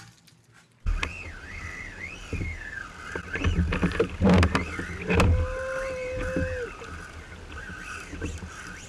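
Wind buffeting and water noise on a kayak-mounted action camera at sea, with a few sharp knocks against the hull or gear about halfway through and a wavering high-pitched whine over it.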